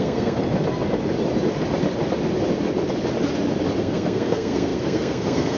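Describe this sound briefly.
Freight cars of a manifest train, covered hoppers and tank cars, rolling steadily past close by: a continuous loud rumble of steel wheels on the rails that does not let up.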